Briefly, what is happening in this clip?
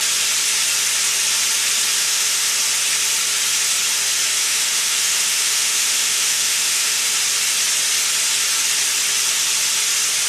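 Chicken wings deep-frying in hot oil in a cast-iron Dutch oven: a steady sizzle throughout.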